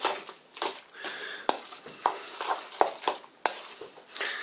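A utensil stirring thick, wet seitan dough in a stainless steel bowl, with repeated knocks and scrapes against the metal about two or three times a second and a squelching of the dough. The wheat gluten has soaked up the liquid, so the mass is stiffening and getting heavier to stir.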